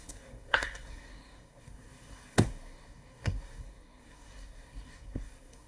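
Football trading cards being shuffled and set down on a tabletop pile: a few sharp taps and clicks, the loudest about one second and about two and a half seconds in.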